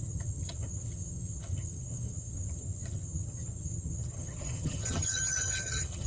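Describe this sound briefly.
A steady, high-pitched insect trill over a low outdoor rumble.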